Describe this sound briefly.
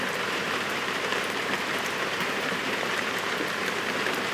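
Heavy rain falling steadily, an even rush made of many fine drop impacts.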